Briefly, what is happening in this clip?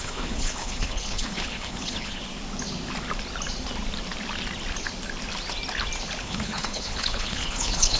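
Water splashing and dripping from a canoe paddle stroking through lake water, with birds singing.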